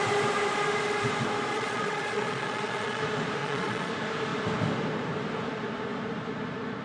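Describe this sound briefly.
Moscow Metro 81-717/81-714 metro train departing and running into the tunnel.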